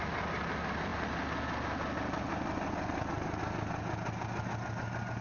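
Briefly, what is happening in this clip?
A CC206 diesel-electric locomotive's engine runs steadily under load as the train rolls past at low speed.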